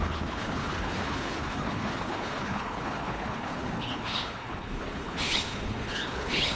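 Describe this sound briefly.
Azure-winged magpies giving short calls now and then, some in quick pairs, over a steady low rumble of road traffic.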